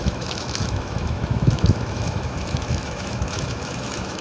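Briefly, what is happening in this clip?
Clear plastic bags crinkling and rustling as they are handled and pulled open.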